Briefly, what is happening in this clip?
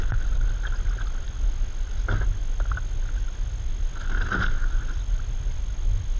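Kayak paddle strokes.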